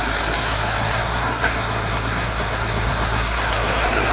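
Tractor diesel engine running steadily while it pulls a maize planter across the field. A single short click about one and a half seconds in.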